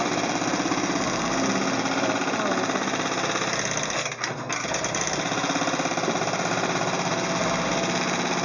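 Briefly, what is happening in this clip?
Juki AMS-221EN-3020 computer-controlled pattern sewing machine stitching at speed, a rapid, steady needle clatter as the clamp frame carries the straps under the needle.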